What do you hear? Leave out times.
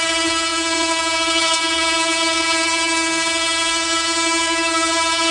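Parkside PAMFW 20 Li B2 cordless oscillating multi-tool running with its delta sanding pad and P60 sandpaper against painted wood, stripping the paint: a steady, even buzz at one pitch.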